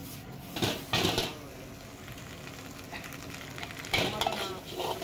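Steel ladle scraping and clanking against an iron wok as fried rice is stirred and tossed over a gas flame, with a steady frying sizzle between the strokes. The loudest scrapes come about a second in and again around four to five seconds in.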